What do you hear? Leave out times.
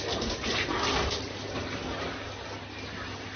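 Shower spray running over a man's back and shoulders and splashing onto the tiled shower floor, a steady hiss with uneven splashes as he moves under the water.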